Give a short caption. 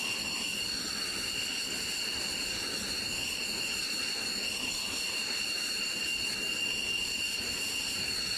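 X-47B's single Pratt & Whitney F100 turbofan idling on deck: a steady high-pitched whine over a rushing hiss.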